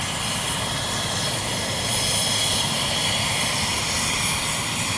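Airbus EC135 T3 helicopter running on the ground: a steady, loud high turbine whine from its twin turboshaft engines over dense rotor and exhaust noise.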